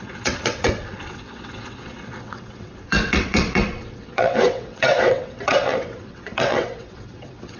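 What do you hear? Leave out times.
A large tin can of crushed tomatoes emptied into a white enamelled pot.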